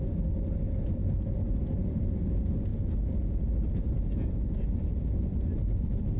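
Airliner cabin noise as the jet rolls along the runway: a steady deep rumble of engines and wheels with a constant whine from the engines.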